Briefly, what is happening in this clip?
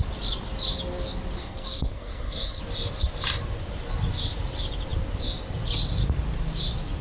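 Small birds chirping.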